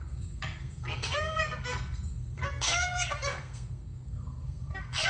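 Pet parrot chattering in about four short bursts of warbling calls, each under a second, the pitch bending up and down.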